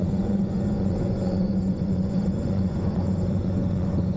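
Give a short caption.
Indian Scout motorcycle's V-twin engine running at a steady cruising speed, a constant drone that holds its pitch.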